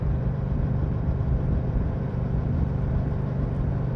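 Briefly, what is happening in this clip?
Yamaha MT-07's parallel-twin engine running through an Akrapovic full exhaust at a steady cruise, an even low drone with no revving.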